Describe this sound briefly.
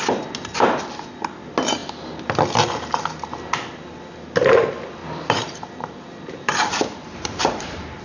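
Kitchen knife slicing raw potatoes on a wooden cutting board.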